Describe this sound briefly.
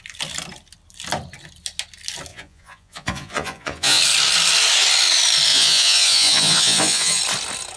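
Rusted sheet-metal wheel-arch panel clattering and crackling as it is wrenched loose by hand, with scattered knocks.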